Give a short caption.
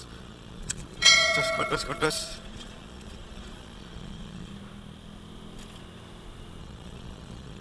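Motorcycle engine running with road and wind noise while riding.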